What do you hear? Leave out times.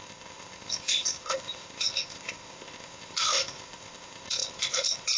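A metal spoon clinking against glass bowls while scooping up lod, green pandan noodle jelly.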